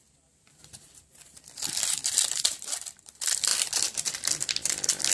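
Trading card pack wrapper being torn open and crinkled by hand. It is quiet at first, then dense crackling starts about one and a half seconds in, with a short break midway.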